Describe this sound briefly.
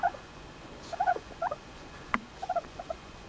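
English crested guinea pig making short, soft calls in little clusters of two to four, with pauses between, while being stroked: contented, happy noises.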